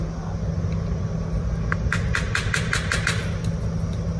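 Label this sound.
hand tool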